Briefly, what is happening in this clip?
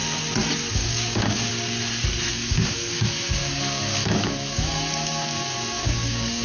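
Scrambled eggs with sautéed vegetables and ham sizzling in a hot pan as they are stirred and turned with a slotted spatula, the spatula clicking and scraping against the pan again and again.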